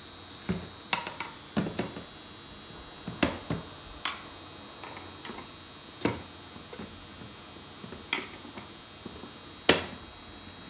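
Scattered light clicks and taps from the metal wire beaters of a hand mixer being handled while sweet potato strands are picked off them by hand, with one sharper knock near the end.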